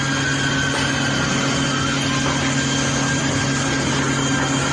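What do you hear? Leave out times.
Hydraulic power unit of a 50-ton cold press running: a steady electric motor and pump hum with a faint high whine that drifts slowly lower.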